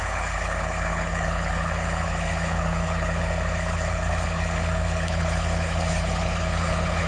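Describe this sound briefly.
Case IH Magnum 8940 tractor's diesel engine running steadily as it pulls a loaded grain cart up to a grain truck, growing louder as it nears.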